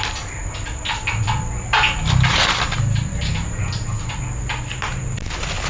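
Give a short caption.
Dry instant noodle cakes being broken apart by hand: a continuous crisp crackling and crunching of snapping noodles, mixed with the crinkle of plastic gloves and the plastic sheet.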